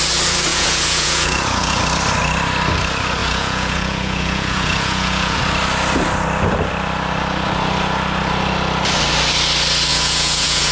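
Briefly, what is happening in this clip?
Gas pressure washer running steadily, with the hiss of its high-pressure jet blasting the inside and lid of a plastic wheelie trash bin.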